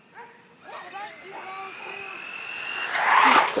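Traxxas Bandit VXL brushless electric RC buggy running, its motor giving a high whine that rises slowly in pitch and grows louder for about two seconds. This is followed by a loud rush of noise near the end as it comes close.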